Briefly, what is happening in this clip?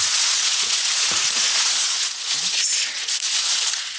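Packing paper and bubble wrap crinkling loudly as hands dig through a cardboard shipping box.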